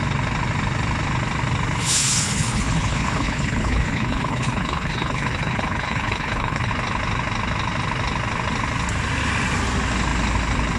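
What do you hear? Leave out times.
Scania G440 tractor unit's 13-litre six-cylinder diesel idling steadily.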